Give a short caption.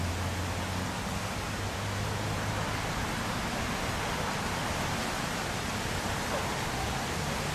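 Steady rushing noise of wind and water on a river.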